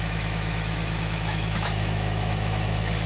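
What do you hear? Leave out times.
John Deere 4044M compact tractor's diesel engine running steadily while it works the front-loader grapple. Its note and level shift abruptly a few times.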